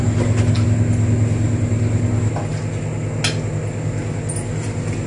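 A steady low electrical hum, with a few faint light clicks of a steel ladle against steel serving bowls as curry is dished out.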